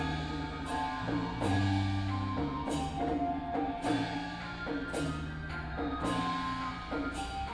In the MRT exit, Traditional Taiwanese opera ceremony is being held, Binaural recordings, Zoom H6+ Soundman OKM II